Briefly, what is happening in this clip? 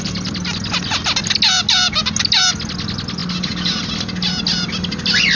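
Zebra finches calling.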